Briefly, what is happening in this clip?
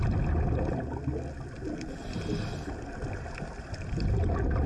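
Underwater sound of scuba diving.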